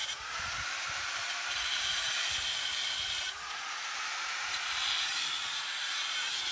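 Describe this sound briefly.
Corded angle grinder running continuously, its cut-off disc grinding through the steel wires of a welded-wire hog panel one after another.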